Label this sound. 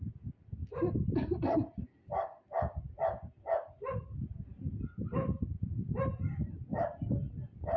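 dog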